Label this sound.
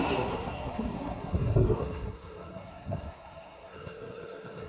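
level crossing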